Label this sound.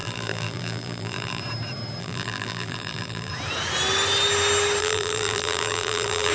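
air blower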